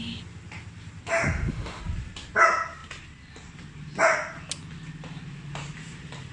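A dog barking three times, short single barks about a second or so apart.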